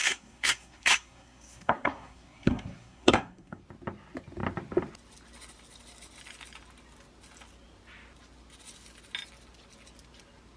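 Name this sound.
squeeze bottle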